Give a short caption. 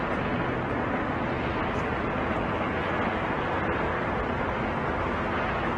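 Steady outdoor rumble and hiss with a low hum running through it, never pausing.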